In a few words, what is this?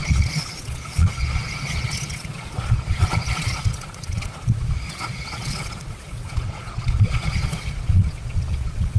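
fishing reel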